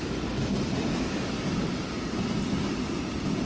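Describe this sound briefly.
Intermodal container freight train behind an electric locomotive passing through a station: a steady loud rumble of wagon wheels on the rails with faint high ringing tones.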